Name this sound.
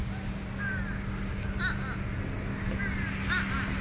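bird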